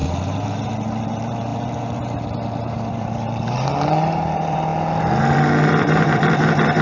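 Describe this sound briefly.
A turbocharged LS-swapped 1981 Ford Fairmont and a Corvette ZR1 idling side by side.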